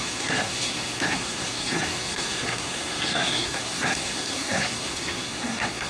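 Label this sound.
spinning wheel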